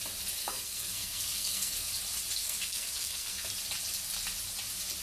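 Chopped garlic and green chillies sizzling in hot oil in a heavy-bottomed kadhai: a steady frying hiss with small crackles and pops.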